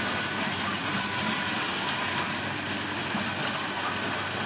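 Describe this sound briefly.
Kubota DC-70 Plus combine harvester running steadily as it cuts and threshes rice: a continuous diesel engine drone under a steady wash of machine noise.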